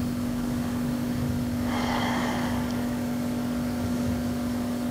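One audible breath out, lasting under a second, about two seconds in, over a faint steady electrical hum.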